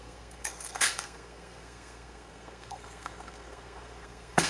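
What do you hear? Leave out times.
A few short, sharp clinks of glass and tableware against quiet room tone.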